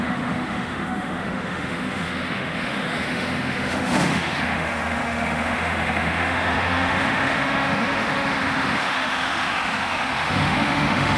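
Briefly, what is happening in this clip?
Preet 60 hp diesel tractor engine running under load as it drags a rear leveller blade through soil.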